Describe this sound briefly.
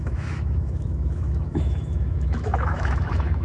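Canoe being paddled across calm water.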